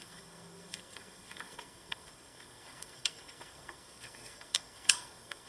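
Scattered light plastic clicks and taps as fingers work at the wiring harness and connector by a diesel engine's glow plug controller, with one sharper click about four and a half seconds in.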